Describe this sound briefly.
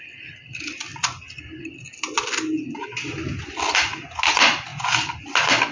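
A knife chopping bitter gourd into small pieces on a cutting board.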